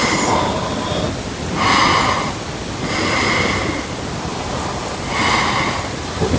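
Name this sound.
breathing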